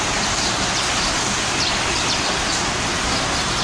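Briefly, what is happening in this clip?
Steady rain falling on a tiled courtyard and splashing into standing water, with short high bird chirps scattered through.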